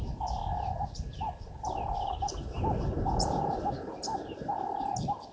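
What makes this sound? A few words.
bird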